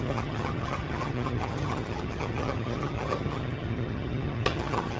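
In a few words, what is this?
kitchen utensil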